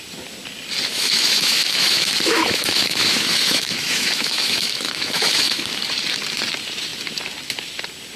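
Dry twigs and dead branches crackling and snapping as someone walks through dense deadfall brush, starting about half a second in and tapering off near the end.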